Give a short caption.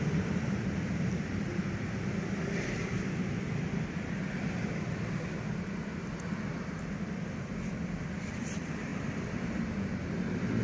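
Motor traffic running past.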